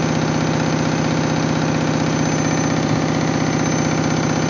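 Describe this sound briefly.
Front-loading washing machine spinning a load of towels, its motor and drum giving a steady hum at one constant speed with no rise or fall in pitch.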